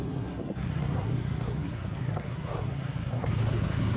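Steady low engine and road rumble heard while riding on the back of a moving motorcycle in city traffic, growing louder near the end, with faint voices in the background.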